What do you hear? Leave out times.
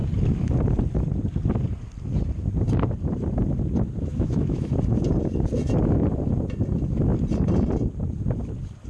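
Wind buffeting the microphone in heavy, uneven gusts, over rustling and steps through salt-marsh grass and mud.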